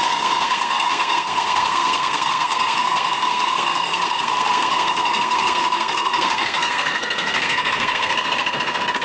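Miniature live-steam 2-4-0 locomotive running with a loaded train: a loud, rapid, even clatter of its wheels and running gear on the rails, with a steady high ringing tone above it.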